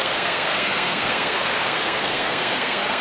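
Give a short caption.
A small waterfall pouring down a rock face and cascading over boulders, a loud, steady rush of water.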